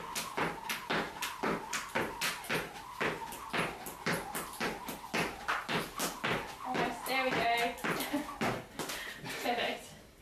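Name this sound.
skipping rope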